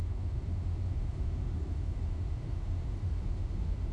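Steady low road and tyre rumble inside a Tesla's cabin while the car cruises under Autopilot, with no engine note.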